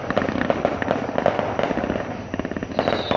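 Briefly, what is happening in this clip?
Fireworks display: aerial shells bursting in repeated bangs in clusters, with crackling between them.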